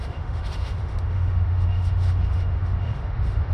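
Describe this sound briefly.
Handheld metal-detector pinpointer giving short, high beeps, irregular and in quick runs, as it is worked over a shallow target, with scrapes in the soil. A steady low rumble lies under it all and is the loudest part.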